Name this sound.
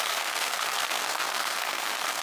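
rain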